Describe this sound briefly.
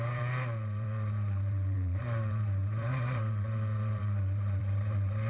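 Yamaha YZ85 two-stroke single-cylinder dirt-bike engine being ridden, its revs rising and falling with throttle and gear changes.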